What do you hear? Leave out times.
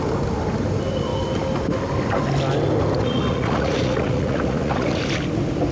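Wooden boat moving on a river: a steady wash of water along the hull, with faint small knocks.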